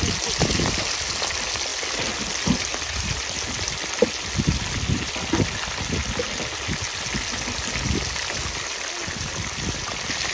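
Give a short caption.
Whole mojarra fish deep-frying in hot oil in a steel disco pan: a steady sizzle with frequent small pops and crackles, a few of them louder.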